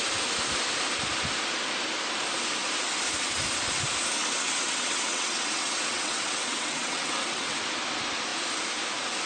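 Steady hiss of a beehive treatment vaporizer blowing medicated vapour into the hive to kill varroa mites.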